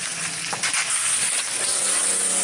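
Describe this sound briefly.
High-pressure car washer running.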